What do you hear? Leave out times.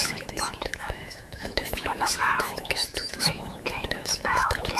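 Whispered speech: a person reading a story aloud in a whisper.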